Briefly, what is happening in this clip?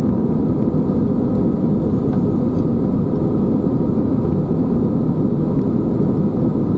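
Steady low rumble of an Airbus A320's jet engines and airflow heard inside the passenger cabin during the climb after takeoff.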